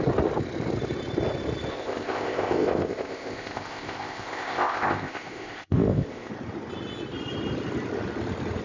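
Wind rushing over the microphone with vehicle and street-traffic noise while riding a two-wheeler through city streets, swelling in gusts; the sound cuts out suddenly for a moment about two-thirds of the way through.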